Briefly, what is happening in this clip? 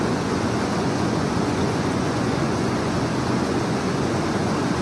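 A creek running fast over rocks and small rapids: a steady, unbroken rush of water.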